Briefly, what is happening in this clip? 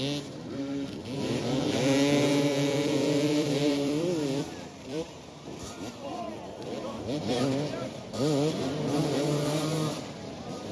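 Several motoball dirt-bike engines revving on the pitch, their pitch repeatedly rising and falling as riders accelerate and ease off.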